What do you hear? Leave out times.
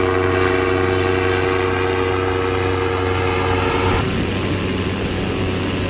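Paramotor engine and propeller running with a steady drone.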